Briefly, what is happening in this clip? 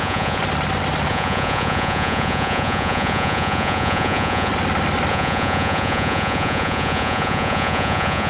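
Band sawmill running steadily while its blade saws through a log.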